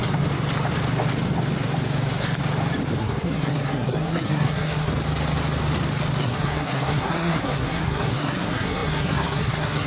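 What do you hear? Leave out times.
Mitsubishi Fuso 220PS self-loader truck's diesel engine running steadily as the loaded truck moves slowly along a dirt road, with wind noise on the microphone.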